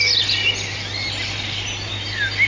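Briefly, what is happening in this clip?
Birds chirping and singing, many short calls overlapping throughout, over a steady low hum.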